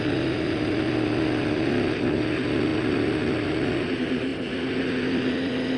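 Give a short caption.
Small gasoline engine of a walk-behind Hudson band sawmill running steadily.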